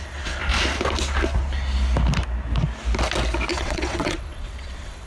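Plastic packaging crinkling and rustling as it is handled and opened, with several sharp clicks, stopping about four and a half seconds in.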